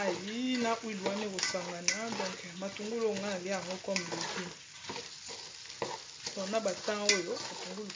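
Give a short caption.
A wooden spoon stirs and scrapes sliced onions frying in oil in a pot, with a steady sizzle and repeated knocks of the spoon against the pot. A wavering pitched sound runs under much of it.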